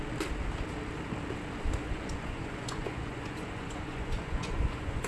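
Someone eating with the hands: chewing and mouth sounds with a few sharp clicks, over a steady background noise.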